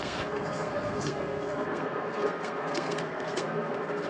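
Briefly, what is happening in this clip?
A steady mechanical hum with hiss, carrying several steady tones, with faint scattered clicks over it.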